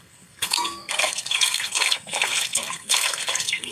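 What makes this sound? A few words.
water splashing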